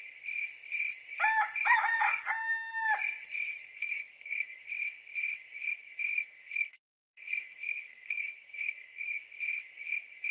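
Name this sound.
crickets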